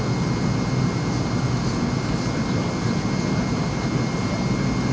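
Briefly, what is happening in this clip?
Steady cabin noise inside a McDonnell Douglas MD-88 in flight: the deep, even rumble of its rear-mounted Pratt & Whitney JT8D turbofan engines, with a thin steady high whine over it.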